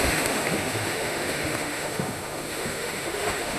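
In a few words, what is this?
sea waves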